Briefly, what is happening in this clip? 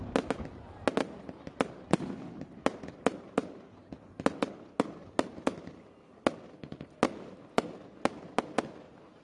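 Display fireworks bursting overhead.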